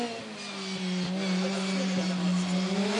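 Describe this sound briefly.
Racing kart two-stroke engines running at high revs as karts pass on the track.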